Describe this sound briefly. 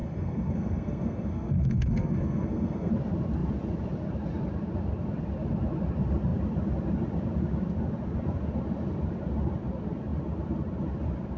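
Inside a moving car's cabin: the steady low rumble of the engine and tyres on the road.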